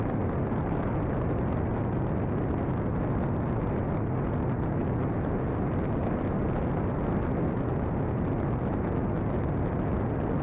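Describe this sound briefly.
Steady drone of a small propeller plane's engine and the rush of air in flight, heard from a camera on board.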